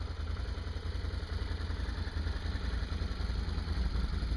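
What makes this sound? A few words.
ATV engine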